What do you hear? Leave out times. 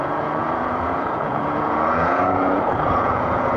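MV Agusta Brutale Rosso 800's three-cylinder engine accelerating on the road, its pitch climbing and dropping back as it shifts up through the gears, over wind and road noise.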